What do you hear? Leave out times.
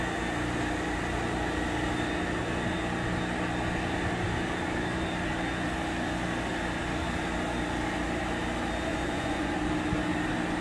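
Hot-water carpet extractor running, its vacuum sucking steadily through the floor wand as the wand is drawn across the rug.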